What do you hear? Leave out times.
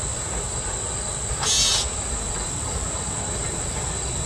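Insects drone steadily at a high pitch.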